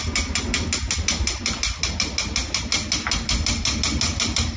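A small knife tapping the handle of a fine-mesh sieve, about eight light metallic taps a second, shaking cocoa powder through the mesh a little at a time. The tapping stops just before the end.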